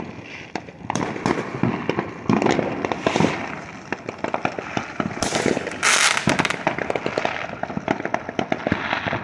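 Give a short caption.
Many fireworks going off at once in the distance: a dense run of sharp bangs, pops and crackles, often overlapping, with low booming swelling and fading between them.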